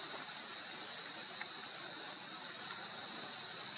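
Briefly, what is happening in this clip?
Steady, high-pitched drone of forest insects.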